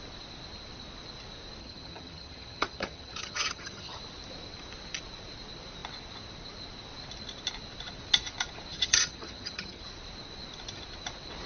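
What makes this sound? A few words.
handling noise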